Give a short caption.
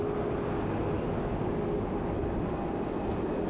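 Steady, loud rumbling street noise heard from a moving bicycle in city traffic, with a constant humming tone.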